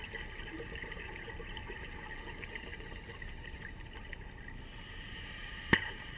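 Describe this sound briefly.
Muffled underwater sound picked up by an action camera inside its waterproof housing.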